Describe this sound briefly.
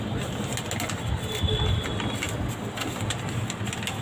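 Sheet of origami paper handled and folded by hand, rustling and crackling in short irregular clicks as the creases are pressed down. A steady low hum runs beneath.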